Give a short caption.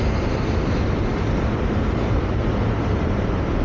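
Road noise from a car driving through city traffic, with wind rushing over the camera microphone.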